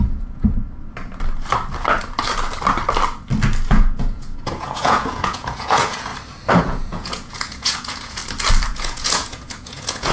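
Upper Deck Artifacts hockey box and its card pack wrappers being torn open and crinkled: irregular sharp rips and crackles that die away near the end.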